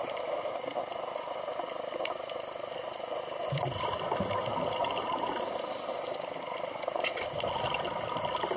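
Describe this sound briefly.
Scuba regulator breathing underwater.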